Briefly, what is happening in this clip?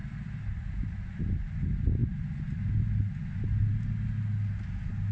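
Toyota Hilux pickup engine running at low revs as the truck creeps onto an aluminium canopy.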